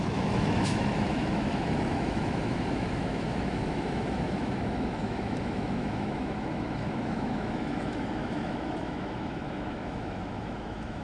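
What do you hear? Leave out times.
Road traffic of heavy trucks passing: a steady rumble of engines and tyres that slowly grows quieter.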